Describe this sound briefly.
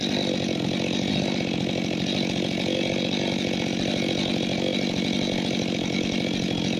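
A chainsaw idling steadily, its engine ticking over without cutting.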